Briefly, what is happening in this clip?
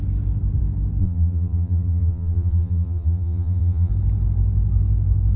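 A steady low engine-like hum with several fixed tones, under a continuous high insect trill.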